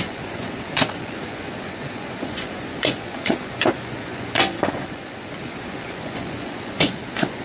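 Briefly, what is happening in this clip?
A machete knocking into bamboo poles to split them into strips: irregular sharp cracks and knocks, a few drawn out into short crackling splits as the bamboo gives along its grain.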